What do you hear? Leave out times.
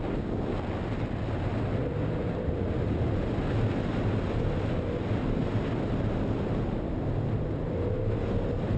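BMW E46 M3's straight-six engine heard from inside the cabin, running at mid revs with its pitch rising and falling as the throttle is worked while drifting on a wet surface. A steady hiss of tyres and water spray runs underneath.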